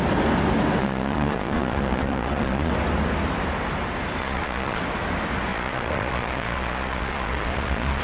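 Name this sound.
traffic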